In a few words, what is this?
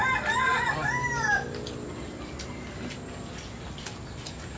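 rooster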